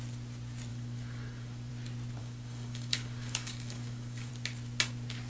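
A few light clicks and rustles from artificial pip-berry stems being handled and pushed into a grapevine wreath, over a steady low hum.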